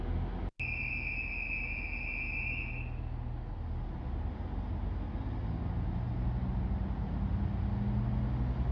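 Two-car diesel multiple unit running at the platform with a steady low engine drone, a steady high beep lasting about two seconds near the start. In the last few seconds the engine note rises and grows louder as the train pulls away.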